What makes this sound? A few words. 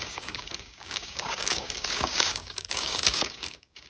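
paper bag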